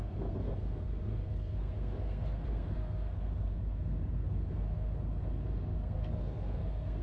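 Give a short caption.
Passenger ferry's engine running with a steady low rumble and a faint steady hum, mixed with wind buffeting the microphone on the open deck.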